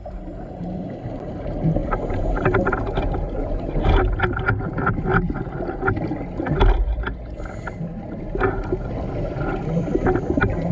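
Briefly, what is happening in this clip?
Muffled underwater sound during a scuba dive: a low rumble of water noise with scattered crackling clicks.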